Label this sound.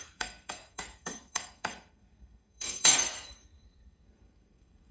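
eggshell cracking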